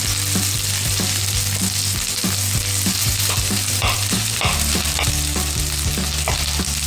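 Salmon fillets sizzling in a frying pan, a steady hiss. Over it, a knife slicing cucumber and tomato knocks a few times on a wooden cutting board, most plainly about three and a half to four and a half seconds in.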